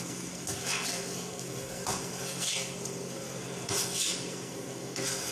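A spoon stirring in a stainless steel saucepan, clinking and scraping against the sides of the pot in irregular strokes about a second apart.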